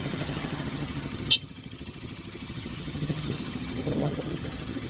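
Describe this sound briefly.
Kawasaki D-Tracker 250's single-cylinder four-stroke engine idling in neutral.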